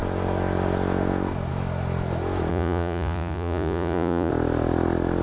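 Motorcycle engine running while under way, its note shifting about one and a half seconds in and then wavering up and down.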